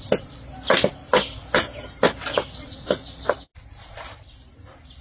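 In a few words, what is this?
chopping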